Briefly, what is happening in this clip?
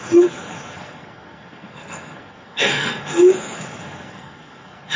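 A woman's acted sobbing.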